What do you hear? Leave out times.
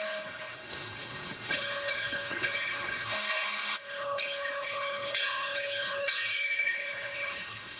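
Horn of Pacific Electric electric locomotive No. 1624 sounding a series of sustained blasts, ending long, long, short, long: the grade-crossing signal. Under the horn the train's wheels rumble and clatter as the coaches roll by.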